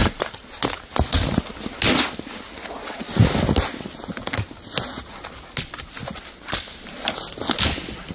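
Dry dead twigs and branches snapping as they are broken off and gathered for kindling, a string of sharp irregular cracks with rustling between them, mixed with footsteps in snow.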